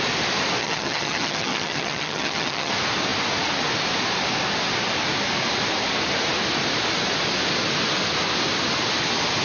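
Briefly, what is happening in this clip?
Steady rushing of white water pouring over low stone river weirs.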